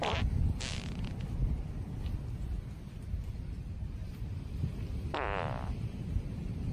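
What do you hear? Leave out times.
Farting from a man with an upset stomach.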